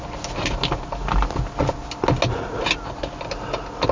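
Sharp plastic clicks and scrapes of sPod rocker switch caps being pried off with a screwdriver and handled, several irregularly spaced clicks.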